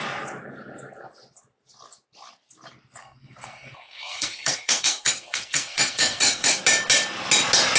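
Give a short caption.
Hand hammer striking steel over and over, driving a new bearing into the eye of a semi truck's V-bar torque rod.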